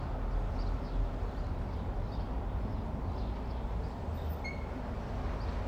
Berlin: Vermessungspunkt Friedelstraße / Maybachufer - Klangvermessung Kreuzkölln ::: 24.05.2011 ::: 10:27